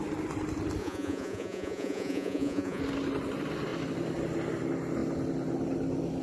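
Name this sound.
jet ski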